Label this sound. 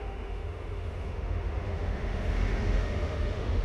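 train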